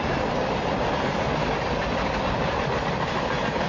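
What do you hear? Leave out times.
Loud, steady rolling noise of a freight train's cars passing close by: steel wheels running on the rails under a string of boxcars, autoracks and container cars.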